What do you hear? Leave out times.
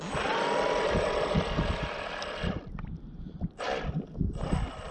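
A Pro Boat radio-controlled speedboat's motor runs at speed with a high steady whine over rushing water.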